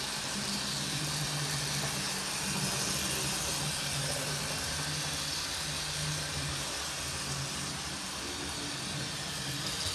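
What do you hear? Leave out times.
Bachmann model 4-4-0 steam locomotives running on track, their motors and gearing making a steady mechanical running noise with a low hum that wavers in pitch.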